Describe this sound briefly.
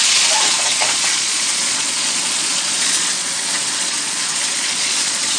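Pieces of spotted knifejaw frying in hot oil in a wok, sizzling steadily.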